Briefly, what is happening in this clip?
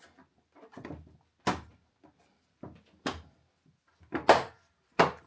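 Clips of an ASUS all-in-one PC's display panel snapping into the chassis as it is pressed down around its edges: a series of about nine sharp clicks at irregular intervals, the screen seating into its frame.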